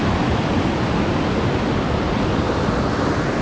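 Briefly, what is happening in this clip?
Whitewater of a rocky stream cascade rushing over boulders: a loud, steady rush of water.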